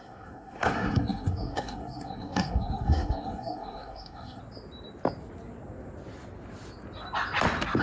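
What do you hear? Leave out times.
Axe splitting firewood logs on a chopping block.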